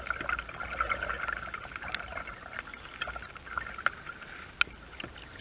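Rain pattering on the deck of a plastic kayak and on the lake, with small drips and water lapping as the kayak moves. Two sharp clicks stand out, about one and a half and four and a half seconds in.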